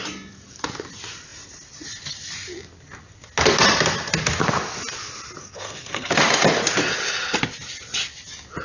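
Rustling and scraping of framed prints being handled and swapped on a stand, in a few irregular noisy stretches starting about three and a half seconds in.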